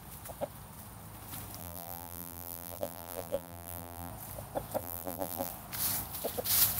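Chickens clucking softly as they forage: short, scattered clucks throughout. A brief rustling noise comes about two-thirds of the way in.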